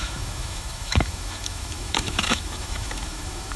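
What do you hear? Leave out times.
Short logs of split firewood being set down on a ring of stones and against each other.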